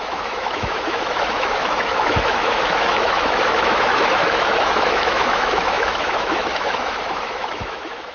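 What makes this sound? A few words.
water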